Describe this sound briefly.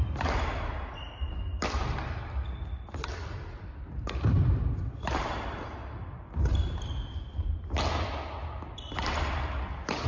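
Badminton rackets striking a shuttlecock back and forth in a singles rally.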